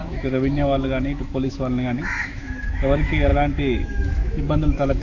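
A man speaking Telugu into a microphone, with a bird calling in the background.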